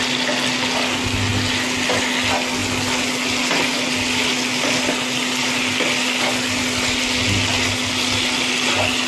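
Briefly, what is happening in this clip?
Chicken pieces, sauce and vegetables sizzling in a nonstick wok while being stirred, with scattered scrapes and taps of the spatula against the pan.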